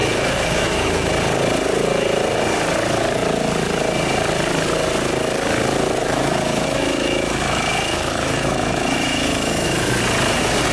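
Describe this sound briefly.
Eurocopter EC135 helicopter hovering low and setting down on its skids: steady turbine whine over the rushing beat of the rotor.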